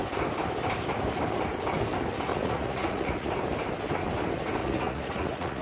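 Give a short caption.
Steady rumble of a fishing boat at sea: engine noise mixed with wind and water.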